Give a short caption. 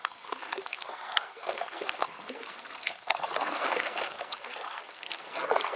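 Paddles of an inflatable PVC kayak dipping into river water in slow, even strokes, with water splashing and trickling off the blades.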